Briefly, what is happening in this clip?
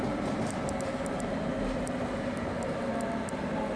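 London Underground Jubilee line train, 1996 stock, heard from inside the carriage as it slows alongside a station platform: a steady rumble of wheels and running gear, with the traction motors' whine slowly falling in pitch and a few faint clicks.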